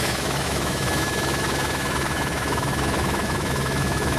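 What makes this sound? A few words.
helicopter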